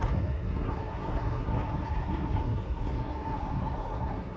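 Wind buffeting and road noise on a moving motorcycle, with a steady whine that comes in about half a second in and stops near the end.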